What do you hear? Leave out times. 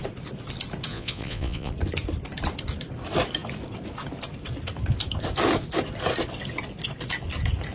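Close-up eating sounds from two people: irregular chewing, biting and slurping, with occasional clicks of chopsticks against dishes.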